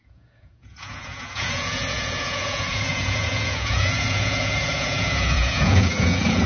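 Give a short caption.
Power drill running under load, boring a hole through the back of a wooden shelf for a light's wire.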